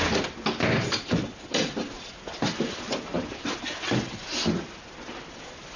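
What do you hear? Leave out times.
A door closing.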